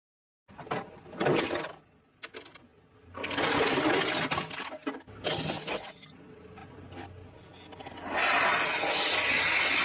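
Plastic toys cracking and crunching as a car rolls over them, then in the last few seconds a crushed aerosol can hissing steadily as it sprays out foam.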